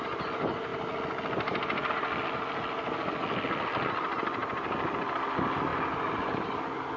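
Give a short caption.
Robinson R44 helicopter hovering and lifting a sling load: the steady drone of its six-cylinder piston engine and two-blade main rotor, holding an even level throughout.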